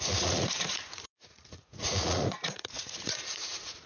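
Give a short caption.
Nylon webbing strap of a pelvic sling pulled through its plastic AutoStop buckle in three pulls, a rasping slide with a sharp click in each pull.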